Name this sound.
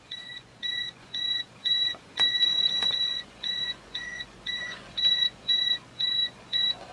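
voltage tester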